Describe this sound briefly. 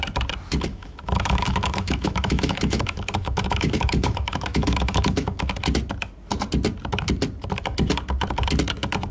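Typing on a Razer BlackWidow V3 Pro keyboard: a dense, fast run of key clacks, smooth and not very loud.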